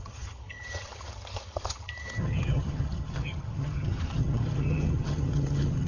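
Wind buffeting the microphone, a loud low rumble that sets in abruptly about two seconds in and grows stronger. Before it, two short, steady high beeps.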